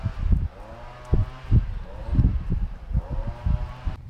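Wind buffeting the microphone in irregular low gusts, over the steady hum of a motor vehicle's engine that rises and falls in pitch.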